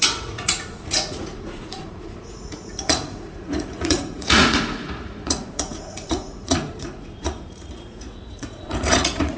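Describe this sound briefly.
Plastic toilet seat and lid and a metal bidet-jet bracket clicking and knocking against a ceramic toilet bowl as they are handled and set in place.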